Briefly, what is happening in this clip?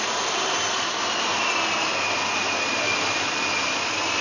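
A high-speed power tool running continuously with a steady rushing noise and a high whine that drifts slightly up and down in pitch as the load changes.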